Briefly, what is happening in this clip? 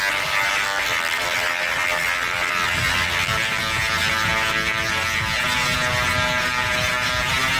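Very large high-voltage spark generator, called a Van de Graaff generator, discharging with a loud, steady pitched buzz over a crackling hiss. It starts abruptly.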